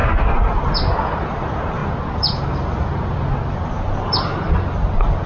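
A bird repeating a short, high, falling chirp about five times, one every second and a half or so. A brief scuff and click right at the start.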